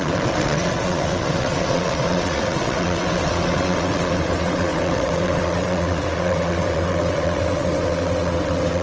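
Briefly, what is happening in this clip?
Kubota DC-105X rice combine harvester running steadily under load while it cuts rice, its diesel engine giving a constant low hum with a steady higher whine from the working machinery.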